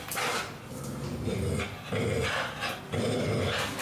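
Pit bull growling in four short, rough bursts while it jumps and tugs at a rubber tyre ring, the loudest bursts in the second half.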